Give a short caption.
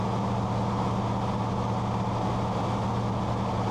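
Vultee BT-13A's nine-cylinder Pratt & Whitney R-985 radial engine and propeller droning steadily in flight, heard inside the cockpit.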